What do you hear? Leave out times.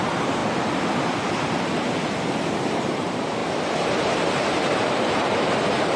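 Shore-break surf.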